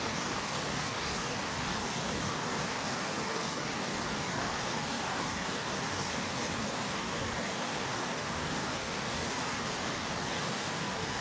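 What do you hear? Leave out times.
Steady rushing roar of whitewater from a river in flood, breaking over a standing wave.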